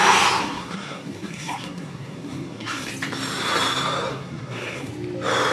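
Bath water sloshing and splashing in a bathtub, in three bursts: right at the start, around three to four seconds in, and near the end.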